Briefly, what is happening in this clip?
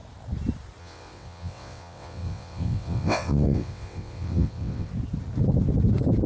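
Footsteps on grass and wind on the microphone.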